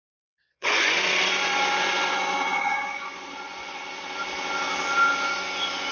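Stihl MSA 140 C battery chainsaw with a carving bar starting suddenly about half a second in and cutting into a tree trunk, a steady electric motor whine over the chain noise. It eases off for a moment near the middle, then bears in again.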